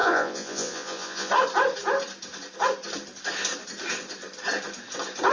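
A dog barking several times in short, sharp barks at irregular intervals, from a film soundtrack heard through a television speaker.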